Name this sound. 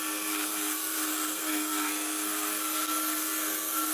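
scroll saw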